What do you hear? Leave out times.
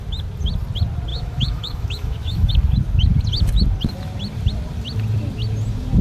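Young chicks peeping over and over.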